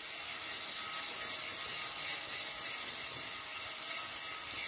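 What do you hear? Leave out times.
Angle grinder grinding the mild-steel handrail, a loud steady abrasive screech with two brief dips where the disc eases off the metal.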